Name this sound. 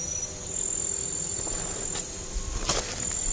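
insect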